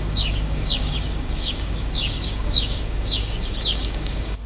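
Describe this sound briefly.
Spotted flycatchers at the nest.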